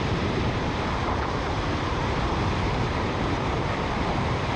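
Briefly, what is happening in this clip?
Steady wind rush and road noise from a motorcycle riding at speed, with wind buffeting the on-board microphone.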